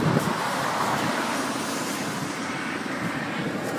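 Road traffic on a busy street: a steady rush of passing vehicles, swelling a little in the middle and easing off again.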